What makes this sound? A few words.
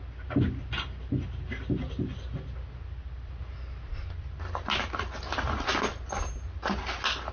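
plastic bag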